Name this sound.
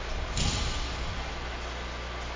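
room tone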